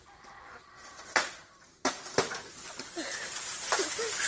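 Sharp chopping blows into a bamboo cane, the loudest about one and a half seconds in and another about a second later, then a sustained rustling of leaves and stalks as the cut bamboo comes down through the clump.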